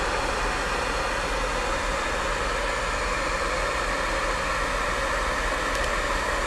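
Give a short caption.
Scattered light clicks and knocks.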